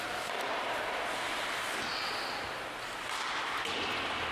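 Hockey skate blades carving and scraping on the ice during play, with sharper scrapes starting about half a second in and again just past three seconds, and a short knock a little later.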